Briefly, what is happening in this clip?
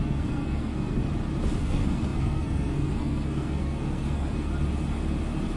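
Dennis Dart single-decker bus's diesel engine being thrashed at speed, heard from inside the saloon over steady road and tyre noise.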